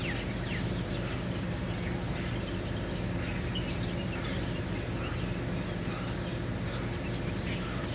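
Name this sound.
birds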